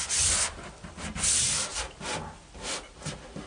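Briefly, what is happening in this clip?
A hand rubbing Wallrock thermal liner flat against the wall along a butt joint, heard as a dry, hissy swish in several strokes.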